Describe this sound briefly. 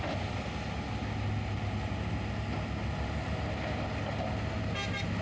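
Heavy diesel engines of dump trucks and a SHANTUI bulldozer running steadily.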